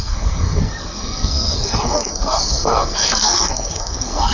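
Fishing reel whirring in a few short bursts in the second half, over a low steady rumble of wind on the microphone.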